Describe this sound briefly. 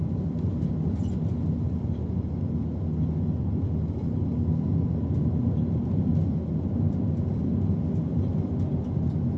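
Van Hool NewA360 bus running at cruising speed, heard from inside the passenger cabin: a steady engine and tyre rumble.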